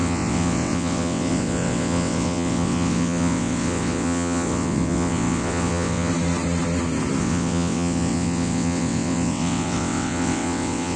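Several motorcycle engines running and being revved together, their pitch rising and falling over and over as the throttles are blipped.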